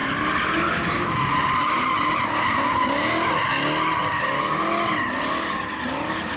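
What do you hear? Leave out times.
A car doing donuts: its tires squeal continuously while the engine revs up and down over and over.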